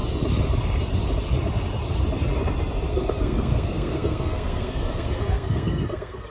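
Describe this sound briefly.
A long freight train's container wagons passing close by, their wheels running over the rails in a steady loud rumble and clatter.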